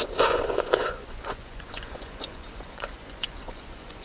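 A person slurping ramen noodles in the first second or so, then chewing quietly with a few faint mouth clicks.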